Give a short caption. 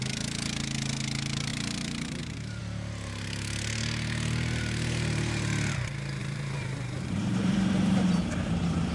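ATV engine running under load as the quad bike drives off over rough, muddy ground, its pitch rising and falling with the throttle.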